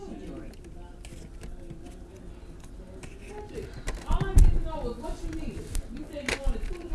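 Handling noise from a plastic toy water blaster being gripped and worked by hand: one sharp knock about halfway through and a couple of lighter clicks after it, under faint low talking.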